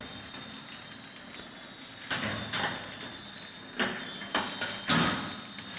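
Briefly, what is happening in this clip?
Horizontal flow wrap machine running.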